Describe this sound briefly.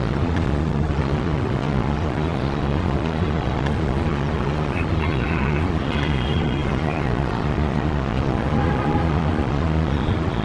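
Steady low outdoor rumble that holds an even level throughout.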